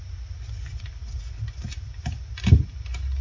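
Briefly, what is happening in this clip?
A handful of scattered light clicks and taps from small carburetor screws being handled and set down in a metal muffin tray.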